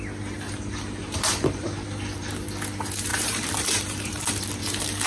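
Clear plastic shrink-wrap on a small cardboard camera box being slit with a cutter and peeled away. It crinkles and crackles in short spells, with a sharp click a little under one and a half seconds in, and grows louder toward the end, over a low steady hum.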